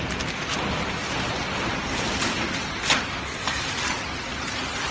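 Horizontal pillow-type flow-wrapping machine running, a steady mechanical noise with a single sharp click about three seconds in.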